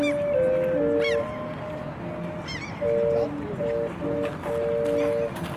Helsinki - Organ Player and Gulls
Barrel Organ Player and Gulls.